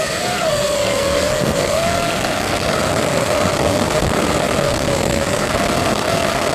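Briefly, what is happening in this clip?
5-inch FPV quadcopter's 2205 2300kv brushless motors and props whining in flight.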